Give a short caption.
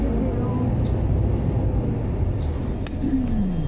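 Low engine and road rumble of a city bus heard from inside.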